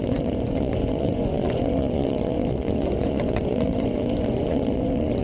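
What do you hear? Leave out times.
Dirt bike engine running under load at fairly steady revs while riding a sandy desert trail, with only small rises and dips in pitch.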